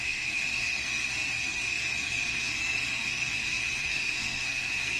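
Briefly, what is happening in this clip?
Acetylene torch flame burning with a steady, even hiss, with a strong high-pitched edge to it, while it heats a copper water pipe for brazing.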